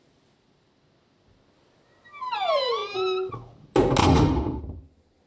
Soundscapes > Indoors
Creaking wooden door v09
Creaking wooden room door closes
Door, Room, Wooden